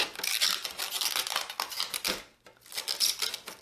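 Protective plastic film being peeled and pulled off a clear acrylic turntable dust cover: a crackling, ripping rasp in irregular bursts, with a short pause about two and a half seconds in.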